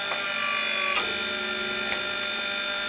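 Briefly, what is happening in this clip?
A 20-ton hydraulic forging press running, its pump giving a steady mechanical hum with a whine, and a few sharp clicks.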